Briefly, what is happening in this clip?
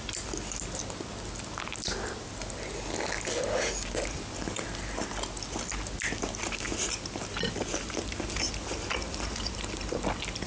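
Close-miked chewing and biting of steamed broccoli, with a few sharp crunching clicks scattered through.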